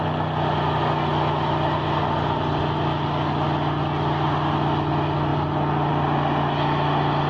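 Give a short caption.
Group burnout by V8 cars.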